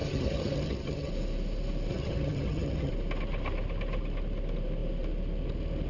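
Truck's diesel engine running steadily, heard from inside the cab, with a few faint clicks about halfway through.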